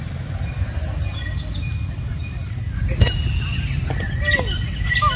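Rural outdoor ambience: a steady high insect drone over a low background rumble. Short chirps of small birds come in about three and a half seconds in, some of them falling in pitch.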